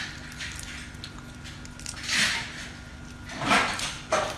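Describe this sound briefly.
Raw prawns in soy marinade being peeled by hand and eaten: a series of short, irregular shell and sucking noises.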